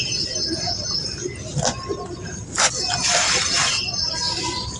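Dry red dirt clods crumbled and broken apart by hand. There are two sharp cracks, about two and three seconds in, and a gritty crunching rustle of soil after the second one.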